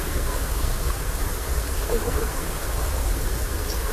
horses and hounds ... don't know if this was fox hunting ... banned ... trail hunting ... drag hunting ..? opportunistic recording using a parabolic ... bird calls ... golden plover ... buzzard ... carrion crow ... red-legged partridge ... meadow pipit ... it has been mentioned that it also might be 'cubbing' ... integrating young dogs into the pack ...
Yorkshire and the Humber, England, UK